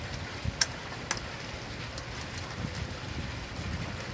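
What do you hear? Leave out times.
Steady wind noise on the microphone.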